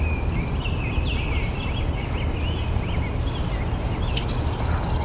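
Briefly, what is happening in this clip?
Pond ambience: many short, high bird chirps and calls over a steady low rumble.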